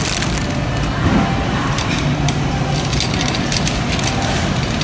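Grocery store ambience: a steady low hum with faint background noise. Brief crinkles and clicks near the start fit handling of cellophane-wrapped candy packages.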